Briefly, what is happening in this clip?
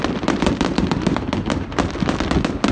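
Fireworks display.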